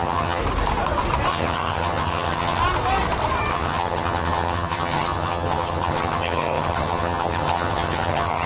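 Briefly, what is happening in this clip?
Many horses walking on a paved street, their hooves clip-clopping in a dense, uneven patter of clicks, with a crowd chattering throughout.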